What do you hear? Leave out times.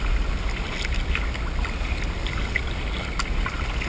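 Choppy water splashing and lapping against the hull of a narrow paddle craft under way, with a steady low rumble of wind on the microphone.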